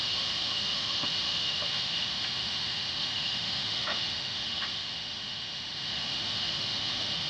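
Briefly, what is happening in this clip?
Large log band saw running and ripping through a heavy timber slab: a steady, loud hiss of the blade in the wood over the constant hum of the machine.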